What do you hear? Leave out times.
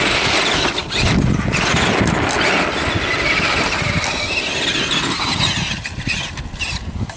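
Traxxas Summit RC truck's electric motor and gearbox whining, the pitch rising and falling as it speeds across ice.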